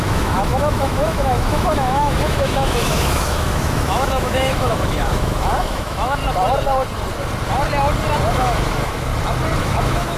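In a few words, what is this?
motorcycle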